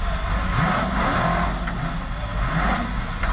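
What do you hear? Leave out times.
PRO4 short course race truck's engine under hard throttle, its pitch rising and falling repeatedly as the driver gets on and off the gas, recorded onboard over a heavy low rumble.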